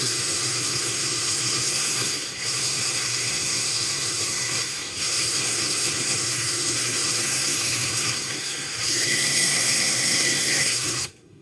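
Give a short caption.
Cordless drill/driver running at speed.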